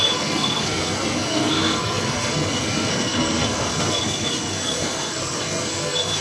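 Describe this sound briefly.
Steady machine noise of a running plastic sheet extrusion line: drive motors and cooling fans giving an even hiss with a thin, steady high whine.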